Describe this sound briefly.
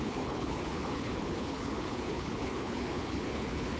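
The Bow River pouring over Bow Falls: a steady rush of whitewater with a deep rumble underneath.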